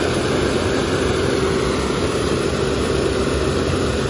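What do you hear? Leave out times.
Kubota combine harvester running steadily as it harvests rice through a muddy paddy: a steady diesel engine drone with a constant whine over it.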